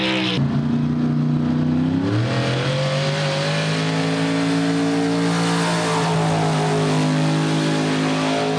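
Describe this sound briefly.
BIGFOOT #18 monster truck's engine running hard on the run-up to a long jump, growing louder.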